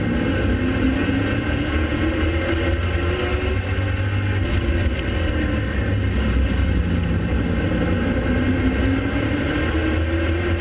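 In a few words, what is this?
race car engine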